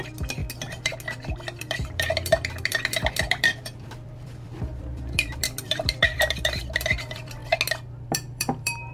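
Stirring in a glass beaker of a watery mixture: rapid ringing clinks of the stirrer against the glass. They come in two spells with a pause of about a second and a half between, then a few last taps near the end.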